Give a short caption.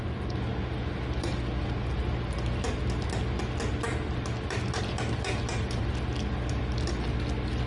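A metal fork stirring and breaking up half-cooked instant ramen noodles in broth in a bowl.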